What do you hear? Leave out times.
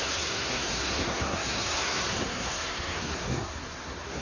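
Pressure-washer wand spraying water onto a car's body panels.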